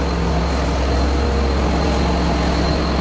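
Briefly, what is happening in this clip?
Hot-water carpet extraction machine running: a steady roar of vacuum suction and hissing spray through the hand tool, with a constant high whistle.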